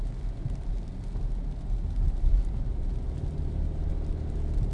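Car cabin road noise while driving on a rain-soaked street: a steady low rumble from the tyres and engine.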